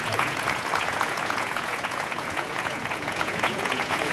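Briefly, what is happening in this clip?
Audience applauding.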